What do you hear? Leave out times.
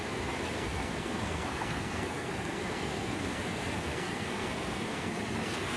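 Whitewater rapids rushing over rocks, a steady full roar of moving water.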